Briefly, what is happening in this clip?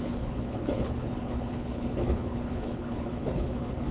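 Cabin running noise of a JR Kyushu 787 series electric limited express train under way.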